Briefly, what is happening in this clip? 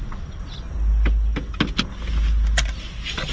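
Car engine running low while the car is parked.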